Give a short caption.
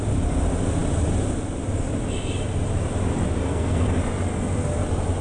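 VMS motorcycle engine running at low town speed amid street traffic, a steady low rumble.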